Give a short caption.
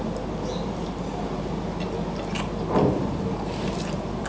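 Eating rice and fish curry by hand: quiet chewing and soft squishing of food, with faint scattered clicks over a steady low room hum.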